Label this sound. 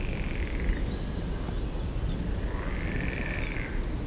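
frog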